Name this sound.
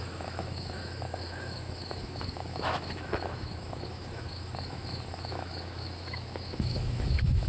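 insect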